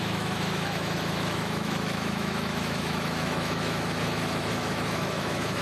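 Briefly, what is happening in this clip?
Multi-purpose chopper-shredder machine running with a loud, steady engine-like drone.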